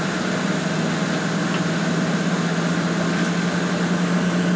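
Steady cabin hum inside a Bombardier CRJ regional jet before takeoff: an even rushing noise over a low, steady drone.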